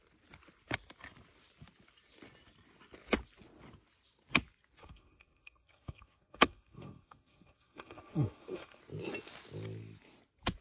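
Digging hoe chopping into soil around a bamboo shoot in sharp, irregular strikes, about six in all. A pig grunts several times near the end.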